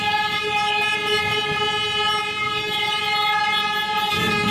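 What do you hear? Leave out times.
A horn blown in one long, steady blast, holding a single pitch.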